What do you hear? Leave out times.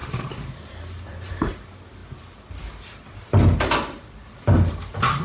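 A few dull thumps and knocks.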